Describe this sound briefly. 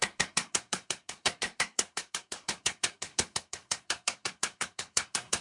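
Wooden meat mallet pounding chops through a plastic bag on a plastic cutting board.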